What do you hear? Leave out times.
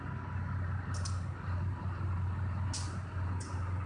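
Amtrak diesel locomotive engine running steadily close by: a loud, even low rumble.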